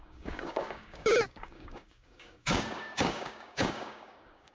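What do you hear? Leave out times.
Glock 17 9mm pistol fired in several quick strings of shots, some twenty or more in all, with short pauses between the strings.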